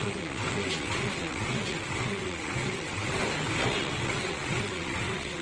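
Hydra crane's diesel engine running steadily while lifting a load, its drone wavering in a regular pulse about three times a second.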